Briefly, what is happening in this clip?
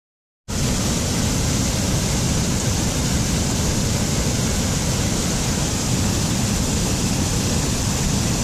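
Mountain stream rushing over rocks and small cascades.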